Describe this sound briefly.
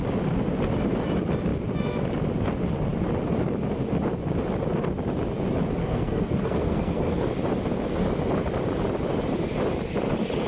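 Steady wind buffeting the microphone over road and traffic noise from a vehicle moving at speed in traffic.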